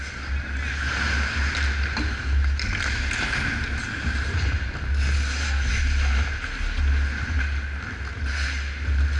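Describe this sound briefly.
Ice hockey skates scraping and carving the rink ice.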